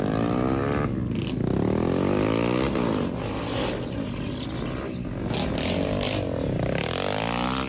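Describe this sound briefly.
Stunt motorcycle engines revving hard over and over, the pitch climbing and dropping as the riders throttle up and back off, with a few short clattering knocks mixed in.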